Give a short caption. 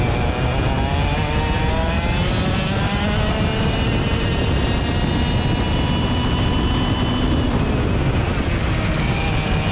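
Vortex Rok GP 125cc single-cylinder two-stroke kart engine heard from the driver's seat at racing speed, its revs dropping and climbing back up several times as the kart goes through the corners.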